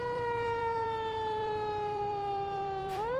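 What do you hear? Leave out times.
Fire engine siren winding slowly down in pitch.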